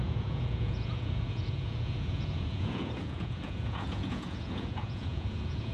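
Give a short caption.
Durango & Silverton K-28 2-8-2 steam locomotive No. 473 working a train.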